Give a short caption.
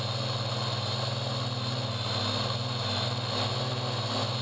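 Parrot quadcopter drone's electric motors and propellers running in flight, heard up close from a GoPro set into the drone's top: a steady buzzing hum with a high whine over it. The pitch shifts slightly a few times as the drone adjusts its flight.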